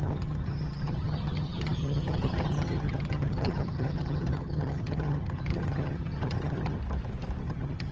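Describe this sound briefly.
Steady low wind rumble on a GoPro action camera's microphone, with faint irregular clicks of footsteps or handling as the camera is carried along.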